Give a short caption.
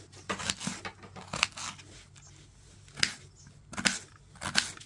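A small kitchen knife cutting on a ceramic plate.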